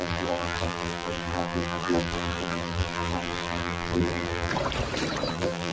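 Small waves lapping and slapping irregularly against the hull of a bass boat, with wind rumbling on the microphone.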